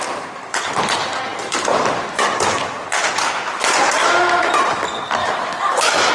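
Badminton rackets striking a shuttlecock in a rally: a quick run of sharp smacks, several a second, from this court and the neighbouring ones, each echoing in a large sports hall.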